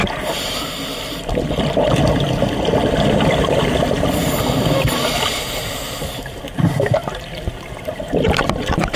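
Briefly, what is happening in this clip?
Scuba diving underwater: a diver's regulator breathing, with the hiss of inhalation and exhaled bubbles gurgling in uneven surges.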